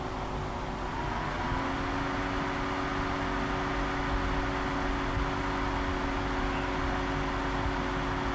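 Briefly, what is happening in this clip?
Computer cooling fan whirring with a steady hum.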